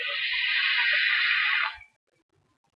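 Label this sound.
vape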